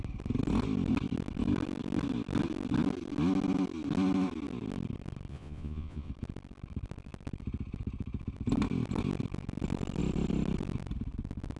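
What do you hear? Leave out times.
Dirt bike engine running and revving up and down again and again as the bike is ridden, heard close up from a camera mounted on the bike.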